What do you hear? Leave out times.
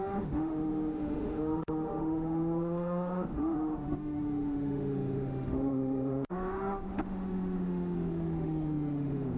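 Kawasaki ZX-6R's inline-four engine heard from the rider's seat through a loud aftermarket exhaust with the dB killer removed, pulling up through the gears: the pitch climbs and drops back in steps.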